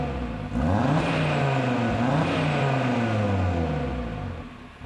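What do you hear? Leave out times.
Audi RS Q3's turbocharged five-cylinder engine, heard at the tailpipes through its particulate-filter exhaust with the flaps open, revved while standing. After a short idle come about five quick throttle blips, each rising and falling.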